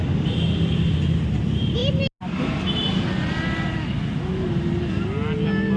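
Busy roadside street noise: a steady traffic rumble with voices in the background. The sound cuts out completely for a moment a little over two seconds in.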